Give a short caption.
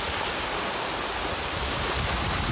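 Small wave washing up onto a sandy shore and draining back.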